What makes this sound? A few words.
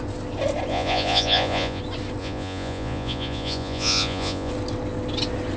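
finch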